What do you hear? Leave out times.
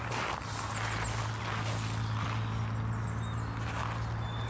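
Several irregular crunching footsteps on gravel, over a steady low hum.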